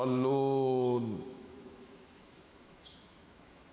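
A man's voice holding the drawn-out last syllable of a chanted greeting for about the first second and a half, then fading into low steady room noise. One faint, short high chirp comes about three seconds in.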